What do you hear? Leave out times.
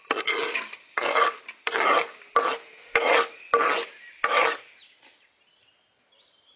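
A kitchen knife cutting and scraping raw vegetables by hand.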